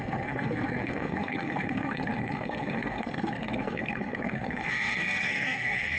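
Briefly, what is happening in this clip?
Underwater sound of scuba breathing.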